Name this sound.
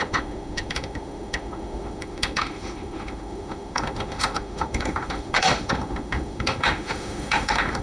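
screwdriver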